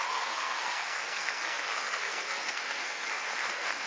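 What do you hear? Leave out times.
Large crowd of teenagers in an auditorium applauding.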